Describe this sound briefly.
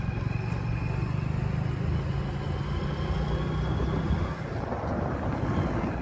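Vehicle engine running with air rushing past, heard from on board the moving vehicle; the engine note rises and falls as it drives along.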